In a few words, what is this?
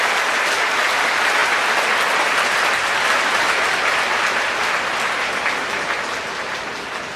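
applause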